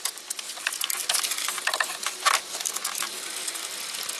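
Scattered light clicks and metallic rattles of a gloved hand and tool working at the bolts of the metal mount over the fuel filter, with one sharp click about two seconds in and a short scrape just after.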